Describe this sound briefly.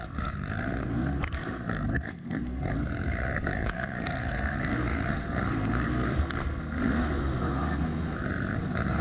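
Racing ATV engine under hard throttle, its pitch rising and falling as the rider works the throttle through the trail.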